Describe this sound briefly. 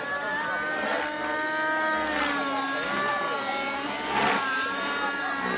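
Nitro RC helicopter in flight: its Redline 56 glow engine and rotor blades whine, the pitch rising and falling as it manoeuvres. There are brief louder surges.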